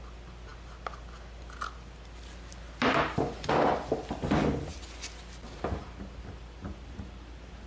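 Plastic spoon and cup being handled while pink mica goes into soap batter: three short scrapes and clacks close together about halfway through, then a few small ticks, over a low steady hum.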